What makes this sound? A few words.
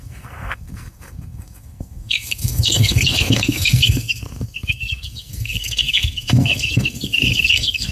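chicks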